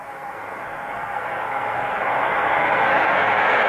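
A hiss-like noise swell that grows steadily louder all the way through, with no pitch to it.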